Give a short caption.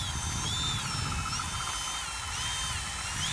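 The electric motor and propeller of a Flite Test Freedom Fox RC plane whine as it taxis on grass.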